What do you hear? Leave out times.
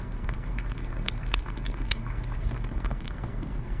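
Pet water fountain bubbling, with irregular small splashes and drips as a kitten paws at and laps the water at the spout, over a steady low hum.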